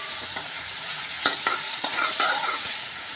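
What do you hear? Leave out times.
Sliced onion, ginger and chopped garlic sizzling in hot oil in a wok while a metal spatula stirs them, scraping and clinking against the wok several times with short ringing notes. The aromatics are being sautéed until fragrant.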